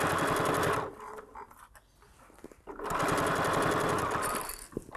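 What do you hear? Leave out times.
Electric sewing machine stitching a top-stitch seam through quilted, fleece-backed fabric in a series of stop-start runs.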